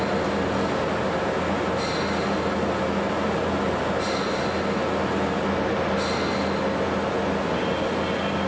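Tube-cutting machine running: a steady, dense mechanical noise with a faint low hum, its high end shifting every two seconds or so.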